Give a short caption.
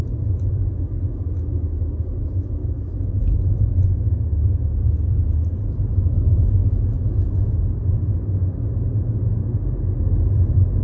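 Steady low rumble of a car driving slowly, heard from inside the cabin: road and engine noise, with no other clear sounds.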